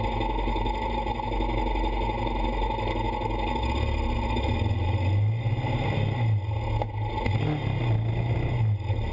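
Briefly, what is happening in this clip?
Sport quad ATV engines running and revving as the quads ride through loose sand. The engine note rises and falls several times.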